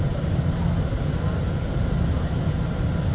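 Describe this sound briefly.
Steady low rumble and running noise of a rubber-tyred SkyLine people-mover train travelling along its guideway, heard from inside the car.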